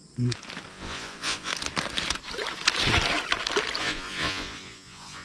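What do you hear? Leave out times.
Insects trilling steadily at night in high, thin tones.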